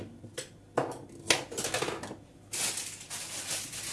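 Carrots being peeled by hand on a kitchen counter: a few sharp knocks, then from just under three seconds in a quick run of rasping peeling strokes.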